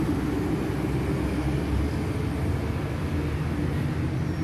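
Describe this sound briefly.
Busy city street traffic: city buses and cars moving slowly close by, a steady low engine rumble under a hiss of traffic.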